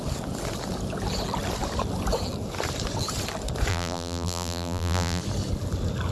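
Steady low rumble of wind on a phone's microphone over the soft wash of a flowing stream, with a few faint, brief ticks and swishes.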